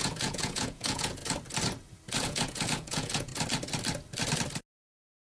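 Typewriter keys clacking in a rapid run of keystrokes, with a short pause about halfway, stopping abruptly about four and a half seconds in.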